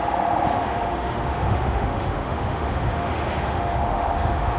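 CC 201 diesel-electric locomotive standing and idling, a steady low engine rumble. A high steady whine rides over it, strong at the start and again near the end.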